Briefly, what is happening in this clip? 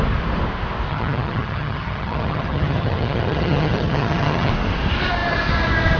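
Wind rumbling on the microphone of a riding cyclist's camera, with street traffic noise.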